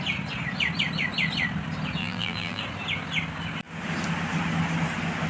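A small bird chirping in two quick runs of short falling notes, over a steady low hum. The sound breaks off abruptly about three and a half seconds in, and a steady hiss with the hum carries on.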